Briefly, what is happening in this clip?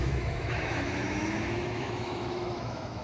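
Twin Suzuki outboard motors running and revving up as a ski boat powers off the beach through the shore break, with the rush of surf and churned water around the hull.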